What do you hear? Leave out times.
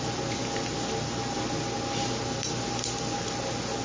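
Scattered small metallic clicks and taps as tweezers and a plug follower work the driver pins and springs out of a rim cylinder's housing, over a faint steady hum.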